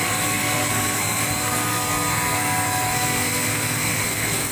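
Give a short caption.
Steady machine hum with several constant whining tones over a dense rush of noise.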